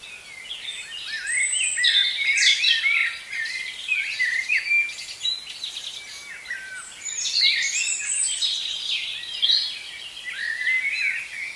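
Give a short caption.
Wild birds singing and chirping in spells of quick, warbled high-pitched phrases.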